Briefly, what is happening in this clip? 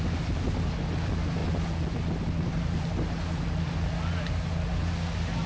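A sportfishing boat's engines running steadily under way, a constant low drone, with the rush of wind and the wash of the wake.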